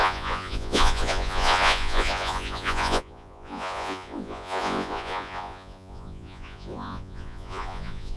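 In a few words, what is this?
water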